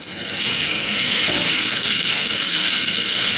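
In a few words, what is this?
toy train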